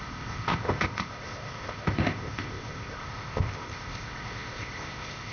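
Marinated chicken sizzling on a hot griddle tray with a steady hiss, broken by a few sharp clicks and knocks, three of them close together about half a second in.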